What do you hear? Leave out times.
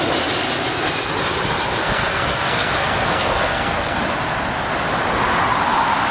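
Boeing 737 jet airliner passing low on landing approach, with a steady jet rumble.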